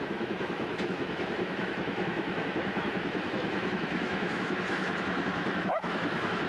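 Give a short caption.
Steam locomotive working a passenger train past, its exhaust mixed with the rumble and clatter of the coaches on the rails.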